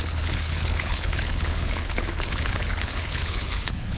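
Steady wind and ride rumble on a moving bicycle's action camera, with scattered light ticks, and the sound briefly cuts out near the end.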